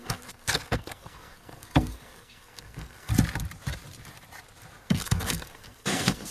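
Irregular knocks and scuffs of thin wooden poles being handled and shifted into place, wood knocking on wood.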